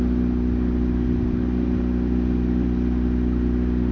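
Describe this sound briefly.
A small motorboat's engine runs steadily.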